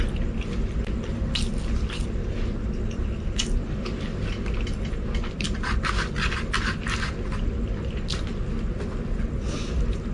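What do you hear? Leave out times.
A person chewing food close to the microphone: irregular soft crunches and wet mouth clicks.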